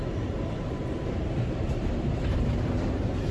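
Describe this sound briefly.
Kawasaki R188 subway car running on the track, heard from inside the car: a steady low rumble with the wheels clacking over rail joints, growing gradually louder.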